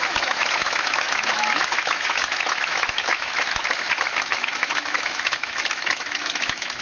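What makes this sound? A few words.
audience applause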